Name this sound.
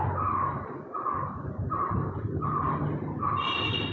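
bird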